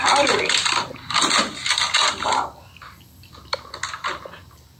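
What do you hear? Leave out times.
Cardboard cornflour box and its inner paper bag being pulled open and handled, with irregular crinkling and rustling.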